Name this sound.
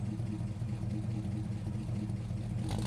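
car engine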